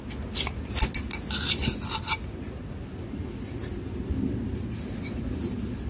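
Screwdriver tip clicking and scraping against the plastic oil filter housing cap of a Mercedes OM646 diesel while prying at an O-ring: a quick run of sharp clicks about half a second in, the loudest near the start, then faint scratching and rubbing.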